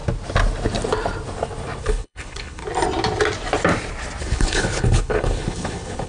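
Cardboard box being handled and its tape seal cut and torn open with scissors: scattered rubbing, scraping and clicking of card and tape, with a stronger scrape about four seconds in. All sound cuts out briefly a little past two seconds in.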